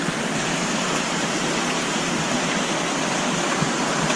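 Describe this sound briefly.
Steady, even rushing noise of water circulating in a large aquarium tank.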